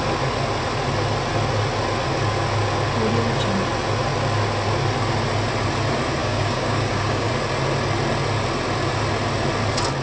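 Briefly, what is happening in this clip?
Kitchen range hood extractor fan: a few switch clicks.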